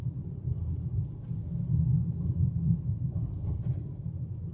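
Low, steady rumble of a car's engine and tyres heard from inside the cabin while driving.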